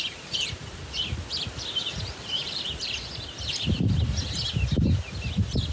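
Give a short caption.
Small songbirds chirping and twittering in quick, repeated high notes.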